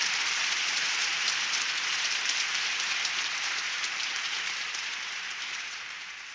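Audience applauding, a dense run of many hands clapping that fades out over the last couple of seconds.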